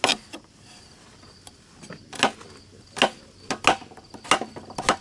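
Knife chopping vegetables on a small cutting board. There is a single chop, a pause of about two seconds, then a steady run of five chops about two-thirds of a second apart.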